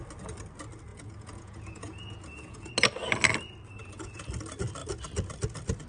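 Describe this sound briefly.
Wire whisk beating a thin batter in a glass bowl: rapid clinking of the wires against the glass, with a few sharper knocks.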